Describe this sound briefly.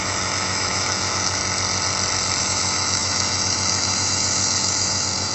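2000 W handheld laser welder with wire feeder running a vertical weld on 6 mm mild steel: a steady hiss of the weld and spatter, with a low machine hum underneath.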